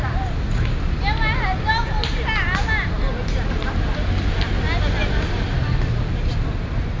東豐公園, Da'an District, Taipei City - in the Park
Bird calls, Traffic noise, Very hot weather
Da’an District, Taipei City, Taiwan, 27 June 2015